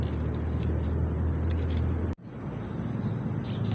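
Outdoor background noise with a steady low hum, broken off by a sudden cut a little over two seconds in. A quieter background follows, with a few faint high chirps near the end.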